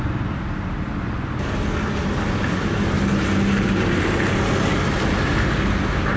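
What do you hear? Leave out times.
A few sharp plastic clicks as an OBD2 reader is pushed into the car's diagnostic port.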